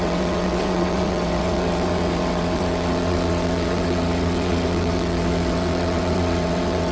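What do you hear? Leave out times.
Homemade cotton candy machine running steadily: its motor spins the brass-and-Teflon heating head with a constant hum, and the gas burner beneath it hisses.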